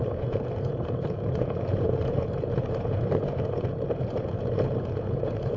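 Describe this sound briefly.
Bicycle rolling along a gravel path: a steady rumble and crunch of the tyres on loose gravel.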